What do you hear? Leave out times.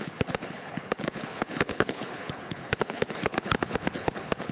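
Professional aerial firework display.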